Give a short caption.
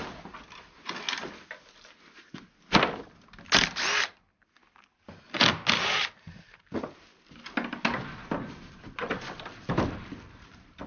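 Old wooden stall boards being pried and knocked loose by hand: irregular knocks and thuds, with a few longer, louder creaking pulls.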